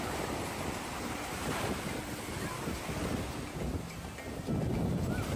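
Ocean surf breaking and washing through shallow water, with wind buffeting the microphone. A louder surge of rushing water comes about four and a half seconds in.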